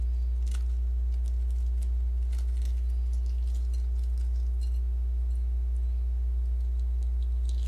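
Scattered faint crackles and clicks of a roasted egg's shell being cracked and peeled by hand, over a steady low hum.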